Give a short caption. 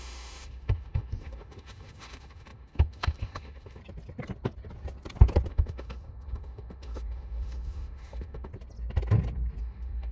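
Clicks and knocks of hand work on the engine.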